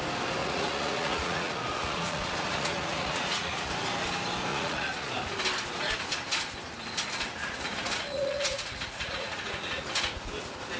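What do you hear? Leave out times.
Detroit Diesel 6V92 two-stroke V6 diesel of a 1993 Orion V transit bus running.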